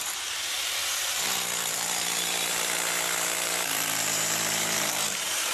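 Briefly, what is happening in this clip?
INGCO electric rotary hammer with a chisel bit hammering into stone blocks.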